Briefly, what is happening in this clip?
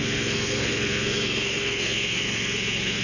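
Gas-engine pressure washer running steadily, with the hiss of its wand spraying soapy water onto concrete through a downstream injector.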